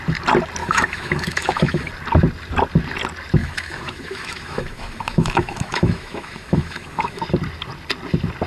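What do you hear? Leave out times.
Choppy water slapping and splashing close to a kayak-mounted camera in quick, irregular splashes, mixed with a swimmer's freestyle arm strokes.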